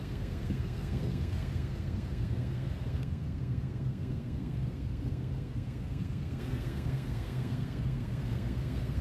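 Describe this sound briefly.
Steady low rumble inside a car's cabin as it drives on a rain-soaked road: engine and tyre noise, with a fainter hiss of rain and spray over it.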